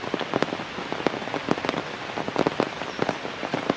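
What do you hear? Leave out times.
Steady rain falling through tree foliage, with many individual drops ticking sharply close by.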